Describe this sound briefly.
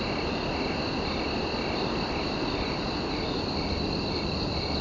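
Crickets chirping in a night field: a steady high trill.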